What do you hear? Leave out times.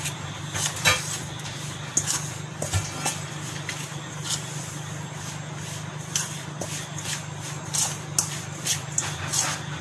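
A hand mixing flour into ghee in a stainless steel bowl: irregular soft rubbing and scraping, with a few sharper knocks against the bowl. A steady low hum runs underneath.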